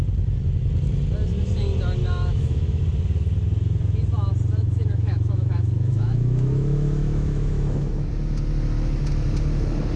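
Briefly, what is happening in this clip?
Side-by-side UTV engine running, rising in pitch as the machine pulls away and picks up speed.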